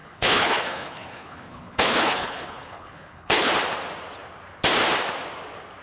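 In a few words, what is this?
pistol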